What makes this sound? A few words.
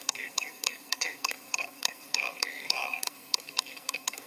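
singing and tapping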